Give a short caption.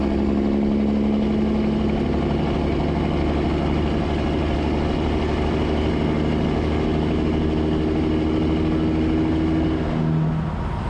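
Kenworth semi-truck's diesel engine pulling a loaded lowboy trailer, its pitch climbing slowly as the truck accelerates.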